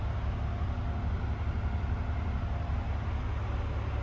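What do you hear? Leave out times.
DAF CF440 tractor unit's Paccar 440 hp Euro 6 diesel engine idling steadily.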